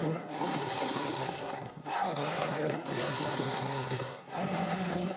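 Tiger roaring in a series of loud, rough calls, each about a second long, with brief breaks between them.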